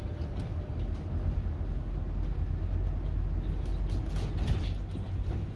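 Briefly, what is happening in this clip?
Inside a Scania articulated city bus on the move: a steady low engine and road rumble.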